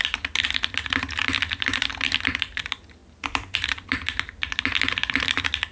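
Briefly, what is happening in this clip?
Continuous fast typing on a custom 60% mechanical keyboard with lubed and filmed Gateron Black Ink V2 linear switches in a top-mounted aluminium plate with no dampening, under GMK keycaps; dense key clacks with a few short pauses.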